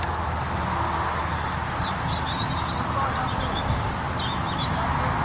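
Open-field ambience: a steady rush of background noise with a low rumble, like wind on the microphone. A small bird twitters briefly about two seconds in, and again around three and a half to four seconds.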